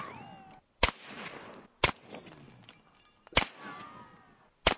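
Four shots from a suppressed rifle, a second to a second and a half apart, each a sharp crack with a short decaying tail.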